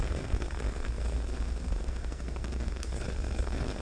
Morasko nature reserve - interference
(binaural) in this spot of the forest the recorder picks up interference of unknown source (most likely phone network). moving a few steps towards any direction and it fades out. There are other spots like that in the forest but it doesn't get so strong. For reference my cell phone was turned off so it shouldn't be cause. (sony d50 + luhd PM-01binaural)
Poznań, Poland, February 2018